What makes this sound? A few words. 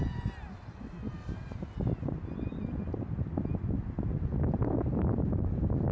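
wind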